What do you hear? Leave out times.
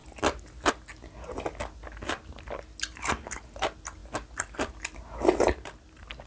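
Close-up eating sounds.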